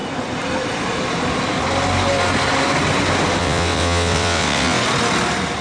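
Northern Class 195 diesel multiple unit passing close across a level crossing: the hum of its underfloor diesel engines and the noise of its wheels on the rails swell to a peak through the middle and ease off near the end.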